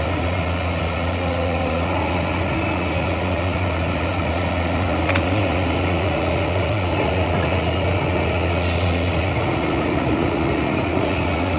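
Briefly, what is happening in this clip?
JCB tracked excavator's diesel engine running steadily under load as it digs and loads soil, with a hydraulic whine that shifts in pitch as the arm works.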